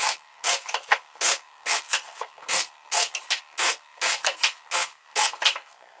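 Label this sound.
cordless drill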